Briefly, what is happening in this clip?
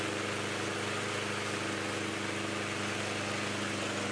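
Briggs & Stratton single-cylinder lawnmower engine running steadily at constant speed, smooth and even. Its speed is set by newly fitted governor springs, with a new flywheel keyway and a reset ignition coil: the engine runs nice and sweet-sounding.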